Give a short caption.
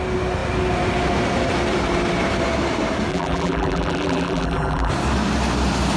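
Electric train passing on the line.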